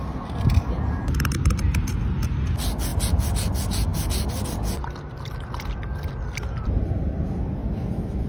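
Short scraping strokes on a wooden spoon, first from a carving knife and then from sandpaper, coming in clusters over a steady low rumble.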